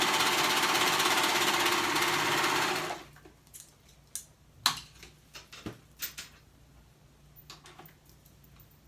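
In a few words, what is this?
serger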